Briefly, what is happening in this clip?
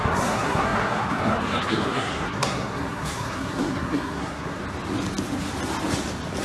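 Grappling on a mat: gi fabric rustling and bodies shifting, with a few soft scattered knocks.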